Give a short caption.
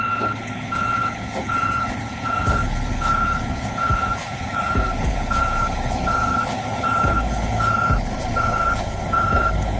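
Volvo G710 motor grader reversing.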